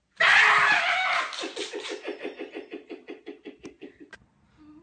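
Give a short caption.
A person lets out a sudden loud shriek.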